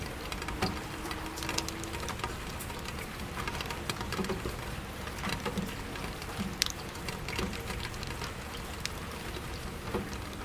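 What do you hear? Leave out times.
Soft rain pattering steadily on window glass and an empty bucket, with many separate drops ticking through it, over a low city hum of distant traffic.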